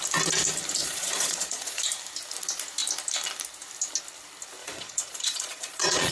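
Brinjal pieces deep-frying in hot oil in a steel kadai: a steady crackling sizzle, with a steel skimmer scraping and knocking against the pan about half a second in and again near the end.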